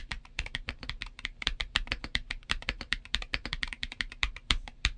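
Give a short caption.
Typing on a stock Tac Works T3 aluminium 65% keyboard with G-Square Dark Warrior switches and MG Ember Dusk double-shot ABS keycaps.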